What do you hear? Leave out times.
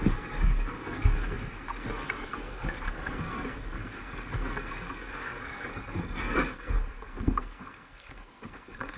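A plastic sit-on kayak being paddled on a lake: water sloshing and splashing under the paddle strokes, with knocks against the hull and low buffeting on the camera microphone.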